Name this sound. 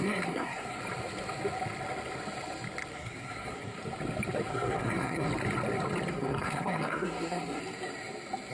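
scuba bubbles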